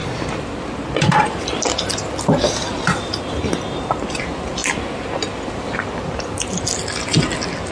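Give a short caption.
Close-up eating sounds of chicken curry and rice eaten by hand: wet chewing, lip smacks and squelches of fingers working curry-soaked rice on steel plates. Scattered sharp clicks and smacks come throughout.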